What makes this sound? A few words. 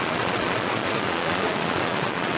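stream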